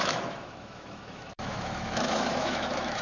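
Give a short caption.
Engine-driven firewood machine running steadily.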